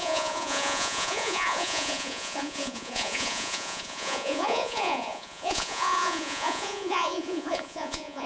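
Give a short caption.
Several young children chattering and talking over one another.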